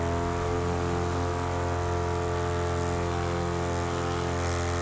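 Macfly paramotor engine and propeller running at a steady throttle, a constant droning hum holding one pitch.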